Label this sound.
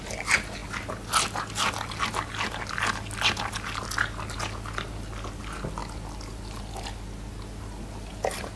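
dog chewing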